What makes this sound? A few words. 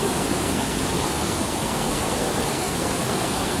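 river rapids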